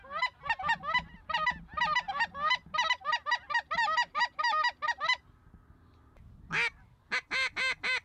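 Snow goose calls: a rapid run of high, yelping honks, about four a second, for over five seconds, then after a short break a second run of lower honks near the end.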